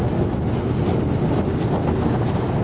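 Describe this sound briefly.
Steady wind buffeting the microphone over the low, even running of a diesel locomotive crossing a railway bridge, heard from its open outside deck.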